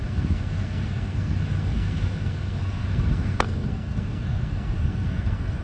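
A single sharp click of a putter striking a golf ball, about three and a half seconds in, over a quiet outdoor background with a low steady hum.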